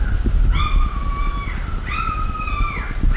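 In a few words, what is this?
puppy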